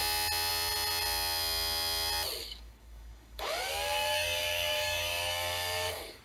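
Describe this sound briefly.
1965–66 Thunderbird power window motor running on the bench.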